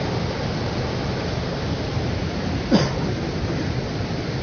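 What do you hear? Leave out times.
Waterfall cascading over rock: a steady, even rushing of water.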